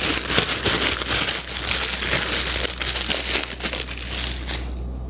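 Dried herbs being handled, a dense crinkling and crushing noise that stops about four and a half seconds in.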